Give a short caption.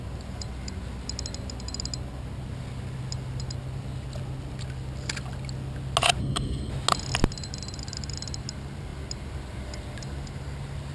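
Kayak fishing handling noise.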